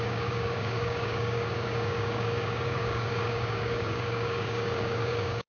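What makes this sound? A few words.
machine hum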